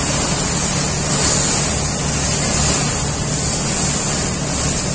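Water rushing and churning along the hull of a moving riverboat, over the steady low drone of its engine, with wind buffeting the microphone.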